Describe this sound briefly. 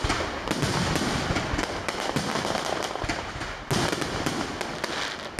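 Aerial fireworks shells bursting in a dense, continuous barrage: many sharp bangs in quick succession, with no pause between them.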